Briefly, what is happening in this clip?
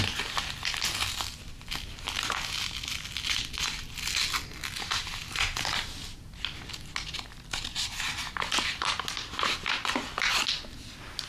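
Close-miked crinkling and tearing of packaging, in dense, irregular crackles throughout.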